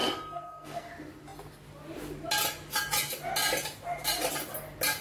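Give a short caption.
A metal spoon scraping and tapping inside a stainless-steel mixer-grinder jar, knocking ground biscuit powder out into a bowl. It comes as irregular clusters of sharp clinks and scrapes, with short lulls between them.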